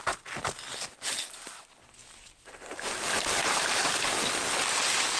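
A few last strokes of a hand saw on wood, then from about halfway in a loud, steady rustling hiss.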